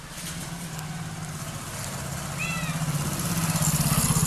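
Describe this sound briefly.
A motor vehicle's engine passing.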